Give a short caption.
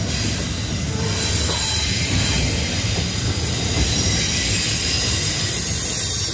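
Freight train's intermodal container cars rolling past, wheels squealing with steady high-pitched tones over a low rumble of the cars, with a few brief knocks spread through.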